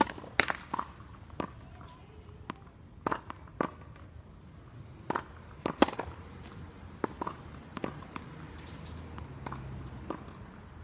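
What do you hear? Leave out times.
Tennis balls bouncing on a hard court and being struck by rackets: a string of sharp pops and knocks at irregular intervals.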